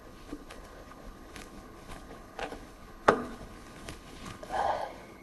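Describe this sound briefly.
Metal wrench clicking and clinking against the nut on the carburetor's mounting stud as it is loosened.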